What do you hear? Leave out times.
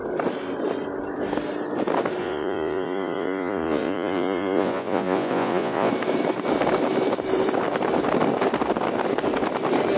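Scooter engine running under way, its steady note rising gently as it picks up speed.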